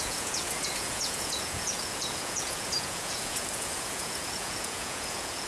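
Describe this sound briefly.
Steady high-pitched insect trill with a fine even pulse.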